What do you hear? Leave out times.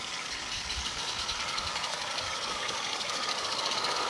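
Live-steam garden-scale locomotive running with its coaches on 45 mm gauge track: a steady hiss of steam with mechanical running noise.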